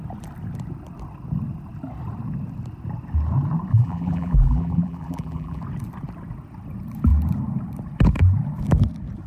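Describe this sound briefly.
Muffled underwater sound heard through a submerged phone's microphone: irregular low rumbling and gurgling as water moves around it.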